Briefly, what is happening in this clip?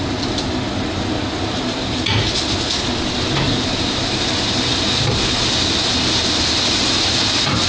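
Cooking in a pot or pan.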